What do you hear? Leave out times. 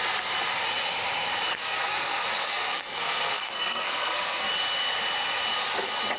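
Electric heat gun blowing hot air steadily onto PVC pipe to soften it: an even rush of air with a steady high fan whine and a low hum.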